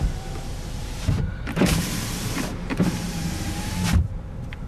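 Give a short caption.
2014 Ford Escape's driver's-door electric window running on its one-touch automatic function.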